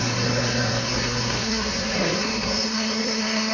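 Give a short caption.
Electric hand mixer running steadily, its beaters mixing cake batter in a bowl.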